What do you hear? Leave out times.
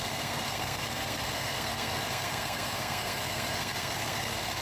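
Scania R 410 Euro 6 truck's 13-litre inline-six diesel idling steadily, heard close up in the open engine bay under the tilted cab.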